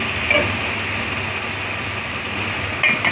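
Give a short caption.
Small potatoes sizzling in hot mustard oil in an aluminium pressure cooker.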